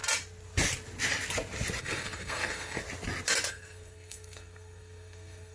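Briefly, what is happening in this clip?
Small magnets being handled on a hard, smooth board: a few light clicks.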